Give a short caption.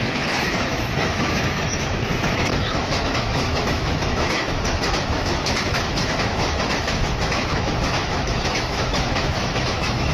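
Passenger train running across a steel truss railway bridge, heard from the coach's open doorway: a steady loud rumble of wheels on the rails, with rapid clicking of wheels over the rail joints.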